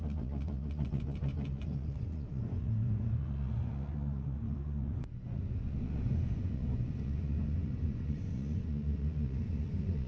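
Steady low rumble of a minibus engine and road noise, heard from inside the cabin while driving, with a held engine drone in the middle that briefly drops a little past halfway.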